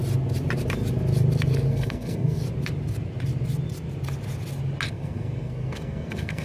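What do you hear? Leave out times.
Paintbrush bristles scrubbing the outside of a Suzuki Satria F vacuum carburetor body: a run of irregular scratchy strokes and small clicks as the brush works over the metal, over a steady low hum.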